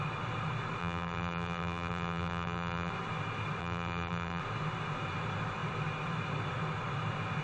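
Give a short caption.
Steady in-flight noise inside the cockpit of a Fairchild Republic A-10 Thunderbolt II: its two TF34 turbofan engines and the airflow make a constant low rumble with a thin steady whine above it.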